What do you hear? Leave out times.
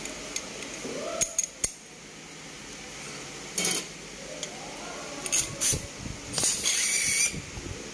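Sheet-metal parts clinking and knocking as galvanized steel angle pieces are handled, with short hisses of compressed air from a pneumatic stud press.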